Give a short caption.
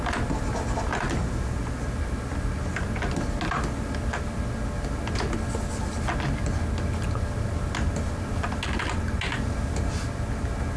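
Sparse, irregular clicks and taps of a computer keyboard and mouse in use, faint.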